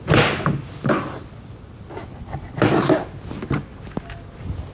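Chef's knife slicing through a green bell pepper and knocking on a plastic cutting board: a few irregular sharp knocks, the loudest just after the start, a close pair near the middle, then lighter taps.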